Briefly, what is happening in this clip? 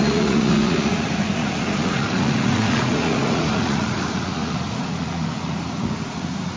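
A motor vehicle engine running with a steady low hum.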